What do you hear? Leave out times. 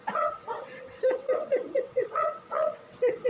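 A small dog yipping and whining.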